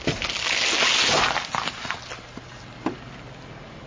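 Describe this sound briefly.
Whole watermelon crushed under a car tyre: a few small cracks of the rind.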